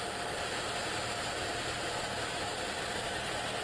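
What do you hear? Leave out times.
Steady drone of a Cessna's single piston engine and propeller, throttled back while the aircraft glides down on approach.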